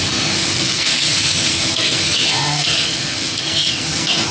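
Dried mushrooms sizzling in a wok on low heat as a spatula stirs and scrapes them, cooking off the water they were given. Several scrapes come in the second half, with a sharp knock near the end.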